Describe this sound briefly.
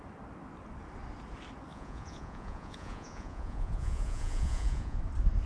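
Wind rumbling unevenly on the microphone.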